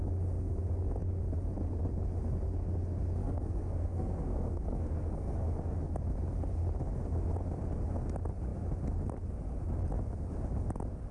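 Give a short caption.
Wind buffeting the microphone of a bass boat running at speed over rough, choppy water, over the steady low drone of its outboard motor, with frequent knocks of the hull on the chop.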